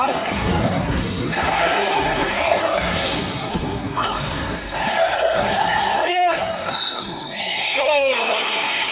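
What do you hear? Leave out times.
Basketball being dribbled on a hardwood court in a large, echoing hall, with sneakers squeaking and players and spectators calling out.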